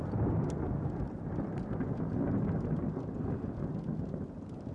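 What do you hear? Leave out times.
Thunder from a nearby lightning strike.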